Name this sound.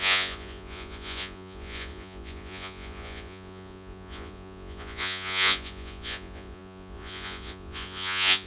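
knife cutting paper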